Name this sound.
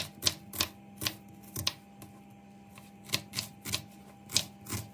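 knife chopping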